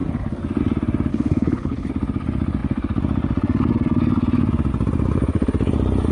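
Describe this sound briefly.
Honda CRF450 single-cylinder four-stroke dirt bike engine heard from the rider's seat, running steadily on the throttle.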